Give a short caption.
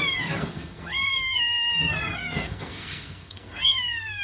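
A young kitten meowing.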